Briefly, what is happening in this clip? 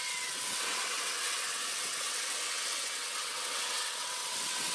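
Steam hissing steadily from Nickel Plate Road 765, a 2-8-4 Berkshire steam locomotive, with a thin steady whine running through the hiss.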